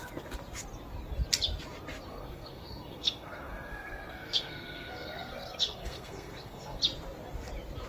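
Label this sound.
bird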